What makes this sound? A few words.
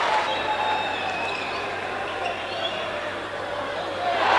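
crowd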